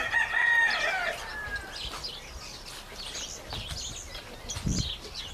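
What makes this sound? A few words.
rooster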